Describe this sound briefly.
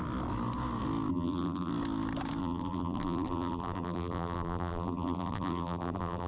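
Motocross dirt bike engine revving up and dropping back again and again as the throttle is opened and closed around the track.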